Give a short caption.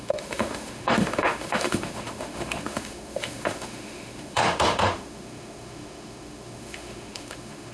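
A utensil stirring thick mashed potatoes in a stainless steel pot, with soft squishing and scattered light scrapes and clicks against the pot.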